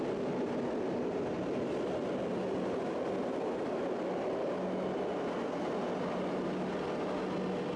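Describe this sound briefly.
Madrid Metro train at a station.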